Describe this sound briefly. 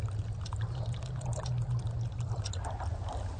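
Wind blowing, heard as a steady low rumble with a few faint clicks over it.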